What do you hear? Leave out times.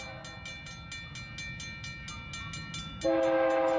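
Railroad crossing bell ringing steadily while an approaching BNSF diesel locomotive sounds its horn for the crossing.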